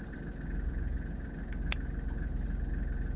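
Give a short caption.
Safari vehicle's engine idling steadily, with a few faint clicks.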